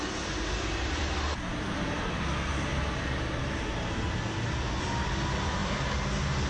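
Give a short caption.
Loud, steady din of a crowded indoor car show hall, dominated by a low rumble with no single sound standing out.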